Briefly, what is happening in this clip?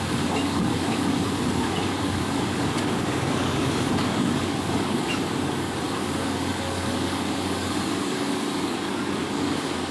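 Pindad Excava 200 hydraulic excavator's diesel engine running steadily under load as the machine digs and moves soil, with a low, even engine hum.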